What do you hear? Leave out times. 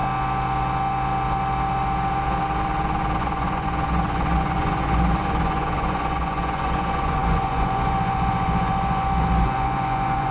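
Align T-Rex 550E electric RC helicopter heard from its onboard camera: the brushless motor and gear drive give a steady whine of several held tones over a rushing wind noise.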